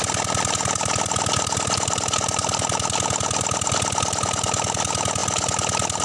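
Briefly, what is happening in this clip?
Old stationary diesel engine running steadily with an even beat while it drives a tubewell pump by belt, with water gushing from the pump's outlet pipe.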